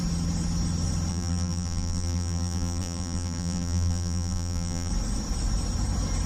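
Steady high-pitched insect trill over a low hum.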